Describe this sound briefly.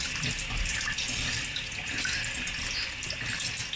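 Kitchen tap running steadily while pieces of mackerel are rinsed and rubbed by hand, with small scattered wet handling clicks.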